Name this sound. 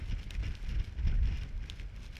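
wind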